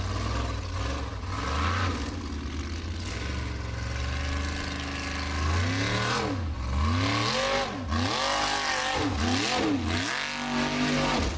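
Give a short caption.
Formula Offroad buggy's engine running steadily.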